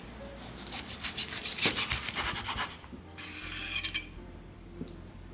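Chef's knife cutting through crisp-skinned grilled chicken thigh onto a wooden cutting board: a run of short crackly, scratchy cuts from about one to three seconds in, then a shorter scrape just before four seconds.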